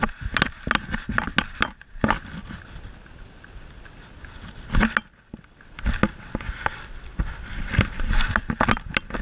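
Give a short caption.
Rapid, irregular knocking, clicking and rubbing from an action camera strapped to a running, playing dog, the camera housing jostled with every move.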